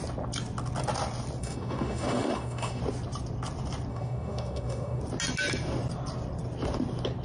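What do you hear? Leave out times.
Close-miked crunching bites and chewing of refrozen powdery snow ice, eaten by hand.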